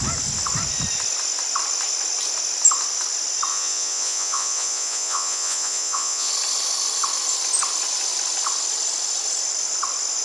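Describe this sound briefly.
Outdoor insect chorus: a steady high-pitched buzz with a soft, regular ticking call and a few short bird chirps.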